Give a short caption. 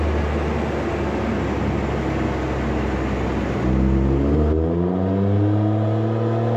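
BMW M2's N55 turbocharged straight-six on a chassis dyno.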